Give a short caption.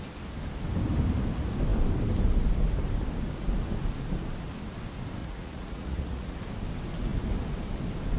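Thunderstorm: steady rain with rolling thunder.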